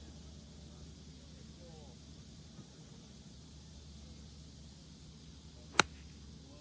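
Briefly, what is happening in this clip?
A golf iron striking the ball off turf.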